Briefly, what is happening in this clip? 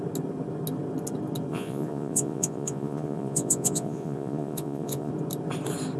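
Scattered light clicks and ticks of small plastic scale-model car parts being handled and fitted by hand, over a steady low hum.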